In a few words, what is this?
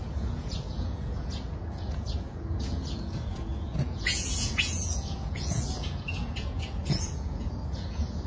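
animal calls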